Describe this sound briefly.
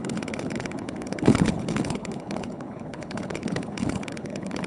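Steady road and traffic noise heard from a moving bicycle on city streets, with a few sharp knocks.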